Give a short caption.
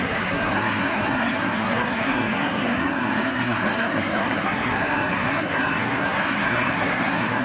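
Gas turbines of a Boeing Jetfoil 929-115 running steadily at low speed: an even machine roar with a steady low hum and a thin high whine.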